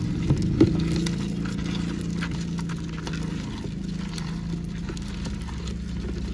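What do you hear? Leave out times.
Rhinoceros beetles crawling over each other in a plastic container: a constant irregular clicking and scratching of clawed legs and hard shells on plastic, with a few sharper clicks.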